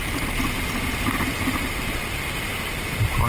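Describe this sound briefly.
Steady, faint rush of river water flowing over stones, with scattered small clicks and knocks now and then.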